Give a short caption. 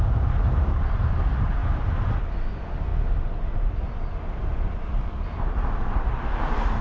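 A car driving along a highway.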